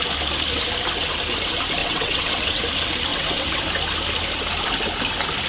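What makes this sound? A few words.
waterfall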